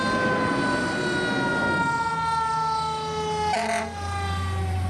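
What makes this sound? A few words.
emergency siren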